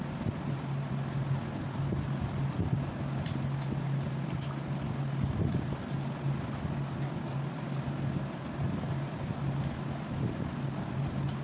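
A steady low hum under a constant rushing noise, with a few faint clicks about three and a half to four and a half seconds in.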